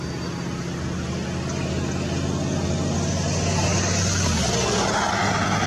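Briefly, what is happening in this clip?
A motor vehicle passing by.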